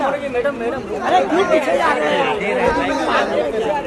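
Several voices talking and calling out over one another: the chatter of photographers crowding round.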